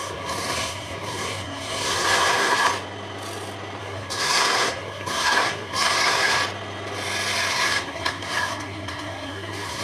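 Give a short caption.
Turning tools cutting a spinning wooden spindle on a wood lathe.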